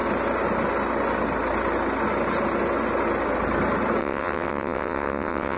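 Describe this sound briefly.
Tractor engine running while pulling a round baler through straw, the baler's pickup and chamber working.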